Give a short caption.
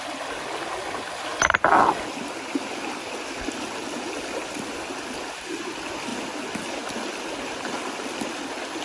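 Stream water flowing steadily.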